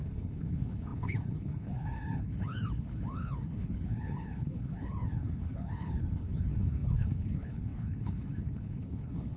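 Baby macaque crying: a run of short cries, each rising and then falling in pitch, repeated about twice a second for several seconds, over a steady low rumble.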